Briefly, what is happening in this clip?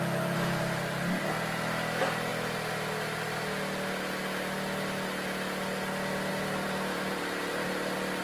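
A 2018 Honda Civic hatchback's 1.5-litre turbocharged four-cylinder running at low revs as the car creeps forward, with a steady hum.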